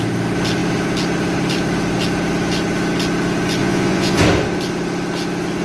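Ratchet wrench clicking about twice a second as a socket is worked in a car's engine bay, over a steady mechanical hum. One loud knock comes a little past four seconds in.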